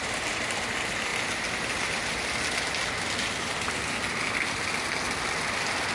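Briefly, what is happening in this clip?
Heavy rain falling steadily, an even hiss, with a few brief low bumps and rumbles in the later part.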